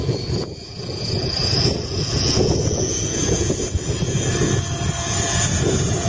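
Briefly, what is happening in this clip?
Align T-Rex 550E electric RC helicopter.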